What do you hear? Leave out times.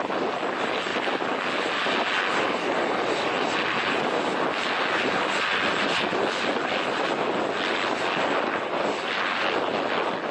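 Helicopter running on the ground, rotor turning and turbines at speed: a steady, loud rush of rotor and engine noise.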